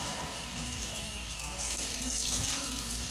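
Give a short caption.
Water running steadily.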